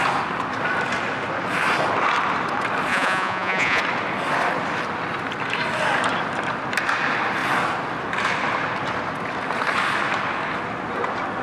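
Ice hockey practice on the rink: skate blades scraping and hissing on the ice in repeated bursts, with sharp clacks of sticks striking pucks over a steady background noise.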